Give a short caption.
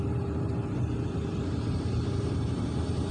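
Heavy diesel engine of an excavator running steadily under load while it swings and empties a bucket of soil into a dump truck.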